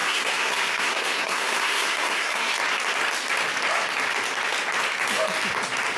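Audience applauding, a dense steady clatter of many hands clapping that fades out near the end.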